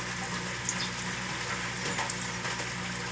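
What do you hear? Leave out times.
Saltwater aquarium's water pump running: a steady hum under water flowing and bubbling, with small ticks scattered throughout.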